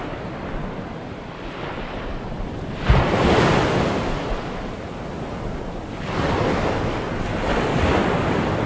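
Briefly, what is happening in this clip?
Ocean surf: waves breaking and washing up a sandy beach.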